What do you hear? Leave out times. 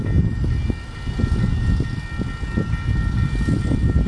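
Low, uneven rumble of a Union Pacific intermodal freight train as its last cars roll away, with a few faint steady high tones above it.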